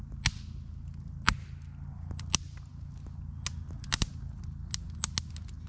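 Wood campfire crackling, with sharp, irregular pops and snaps from the burning split logs, several of them loud, over a steady low hum.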